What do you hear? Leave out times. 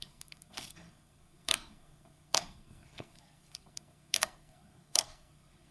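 Thick white glue-base slime packed with crunchy black sand-like bits, pressed and squeezed by hand.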